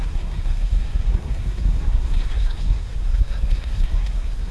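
Small splashes and trickling of shallow water stirred by a hand holding a caught fish under the surface for release, over a steady low rumble.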